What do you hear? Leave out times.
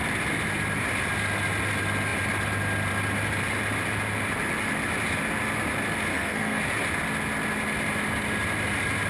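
Flathead racing kart engine at full racing speed, heard up close from on board: a loud, steady engine drone whose pitch barely changes.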